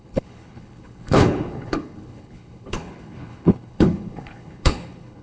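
A metal side compartment door on a fire tanker truck shuts with a loud bang about a second in. Four smaller clunks follow, about a second apart, from the door and its latch handle.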